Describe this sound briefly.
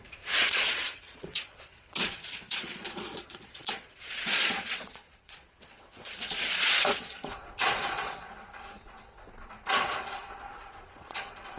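Steel tie wire being twisted tight around the bars and stirrups of a rebar cage by hand tool: irregular metallic scraping and clinking of wire and tool against the reinforcing steel, in short uneven spells with brief pauses.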